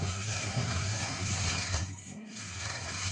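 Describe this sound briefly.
Hand-cranked stainless-steel pasta roller turning as a sheet of dough is rolled thin on its fifth setting.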